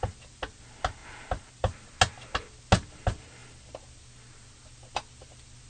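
A clear acrylic stamp block tapped repeatedly onto a foam ink pad in its plastic case, inking the stamp: about nine sharp taps at roughly three a second, then one more a couple of seconds later.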